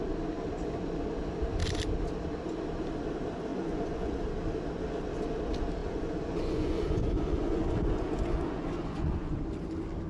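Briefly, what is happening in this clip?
A car engine running steadily at idle, with a few sharp camera shutter clicks.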